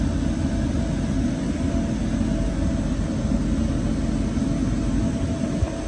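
Steady road noise inside a moving car's cabin on a snow-covered highway: a continuous low rumble of tyres and engine, with a faint steady whine above it.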